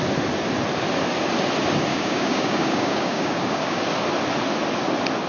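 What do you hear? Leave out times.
Ocean surf breaking and washing over shore rocks, a steady rush of foaming water.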